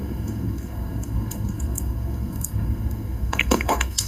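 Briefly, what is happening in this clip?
Small plastic model-kit parts clicking and tapping as they are handled and tried in place.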